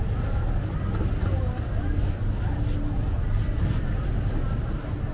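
Busy street-stall ambience: a steady low rumble with background voices, and a ladle scraping against a pot as it stirs rice.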